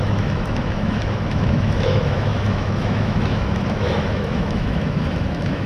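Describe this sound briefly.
Riding a bicycle with a bike-mounted action camera: steady wind noise on the microphone over the rumble of tyres on the trail.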